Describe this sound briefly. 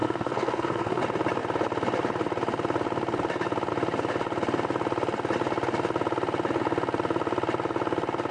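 Rail section car (speeder) engine running steadily under way on narrow-gauge cane-railway track, with a few sharp clicks.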